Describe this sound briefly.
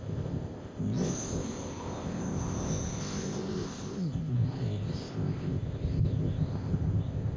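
Powerboat engine running hard, its pitch repeatedly rising and falling as the revs change.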